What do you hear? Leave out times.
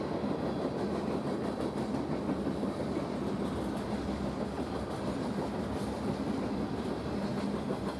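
Railcars of a manifest freight train (covered hoppers and boxcars) rolling past, a steady rumble of steel wheels on the rails.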